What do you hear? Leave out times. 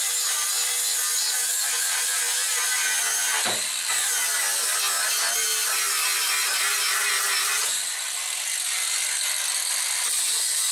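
Angle grinder grinding the steel floor panel, running loud and steady.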